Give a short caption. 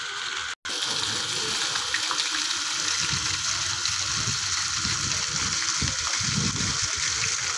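Garden fountain jets splashing into a pool.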